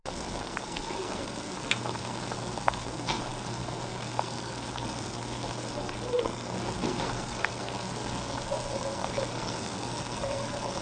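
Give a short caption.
Pot of water with sassafras root pieces at a rolling boil on an electric stove.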